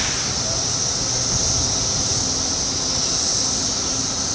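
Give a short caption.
Chorus of periodical cicadas buzzing, a steady high-pitched drone.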